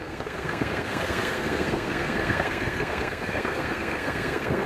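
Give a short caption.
Wind buffeting the microphone of a passenger riding on a motorcycle taxi, over the motorcycle's engine and road noise.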